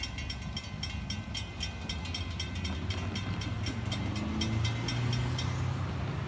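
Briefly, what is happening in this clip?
Railroad grade-crossing warning bell ringing in rapid, evenly spaced dings while the gate arms rise after a train has passed.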